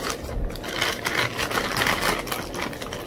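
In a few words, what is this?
crinkling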